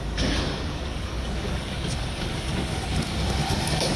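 A homemade six-wheeled coronavirus-shaped car running as it drives toward and past, a steady low rumble that grows gradually louder toward the end.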